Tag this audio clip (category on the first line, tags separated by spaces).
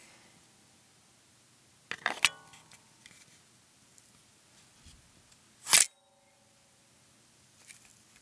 Sound effects > Other mechanisms, engines, machines
Gun Pistol Firearm Weapon